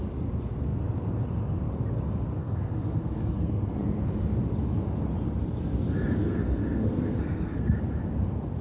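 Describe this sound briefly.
Outdoor pasture ambience.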